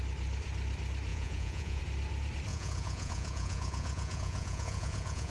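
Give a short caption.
Nysa 522 van's engine idling unrevved through its burnt-out old muffler, a loud, steady exhaust drone.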